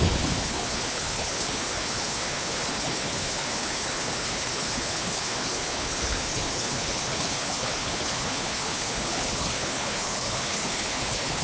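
Waterfall and the rocky stream below it: a steady, unbroken rush of falling and tumbling water.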